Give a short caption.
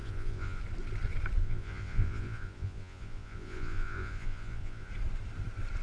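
Wind rushing over the microphone during a downhill ski run, with the hiss and scrape of skis in snow and frequent low thumps as the skier bumps over the terrain, swelling and easing with speed.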